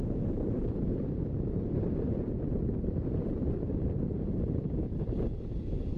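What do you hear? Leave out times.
Steady, loud wind rushing over the microphone as a tandem hang glider flies, a low rumbling buffet of airflow.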